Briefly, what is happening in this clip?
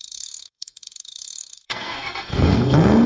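A few sharp clicks, a crackling hiss.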